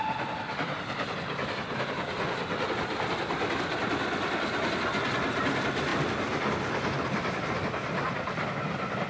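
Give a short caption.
Two steam locomotives, SECR O1 No.65 and LSWR T3 No.563, double-heading a passenger train past.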